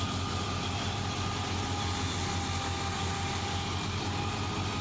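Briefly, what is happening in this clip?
Fiat 480 tractor's three-cylinder diesel engine running steadily at an even speed, with a rapid regular beat.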